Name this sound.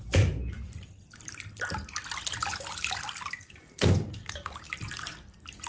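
food preparation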